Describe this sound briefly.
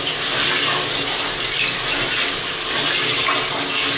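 A few light knocks.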